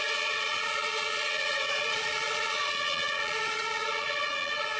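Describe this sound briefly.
Two-tone Martinshorn siren of a German fire engine, switching back and forth between a lower and a higher note.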